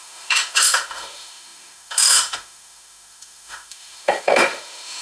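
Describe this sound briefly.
Small steel valve-train parts (valve spring keepers, a retainer and the spring compressor tool) clinking and clicking against each other and the aluminium cylinder head as a valve spring is assembled. There are several sharp metallic clinks.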